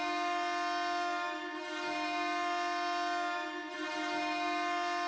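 Belleville Senators' ice-hockey goal horn sounding one long, steady blast of several tones, which signals a goal scored. It starts sharply just after the start.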